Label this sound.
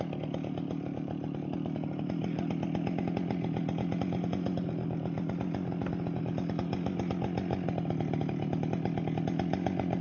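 chainsaw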